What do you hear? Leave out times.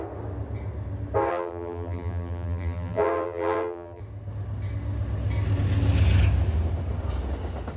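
A freight train rumbling past with wheels clacking on the rails.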